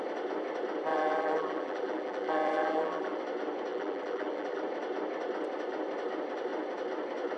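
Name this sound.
model train locomotive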